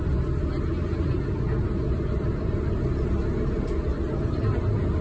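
River ferry's engine running steadily under way, a continuous low rumble heard from on board.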